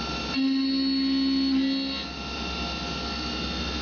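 CNC milling machine cutting metal with an end mill under flood coolant, taking a light pass at a fast feed: a steady machining whine. A stronger steady tone comes in about half a second in and stops about two seconds in.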